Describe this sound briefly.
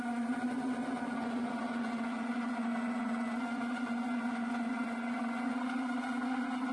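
Small multirotor drone's electric motors and propellers whining steadily, the pitch drifting up and down as the throttle changes.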